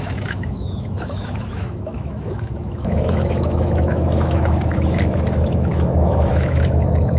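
A motor's steady low hum that gets louder about three seconds in.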